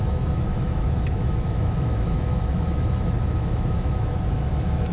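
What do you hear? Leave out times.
Furnace fan motor running steadily: a low rumble with a faint whine, with a few light clicks now and then.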